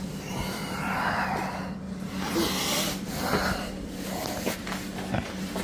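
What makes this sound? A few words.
breathing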